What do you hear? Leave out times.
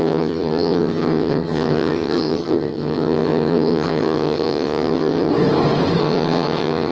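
Steady rumbling clatter from a Car Toon Spin ride cab rolling along its track through the dark ride, mixed with the scene's show audio.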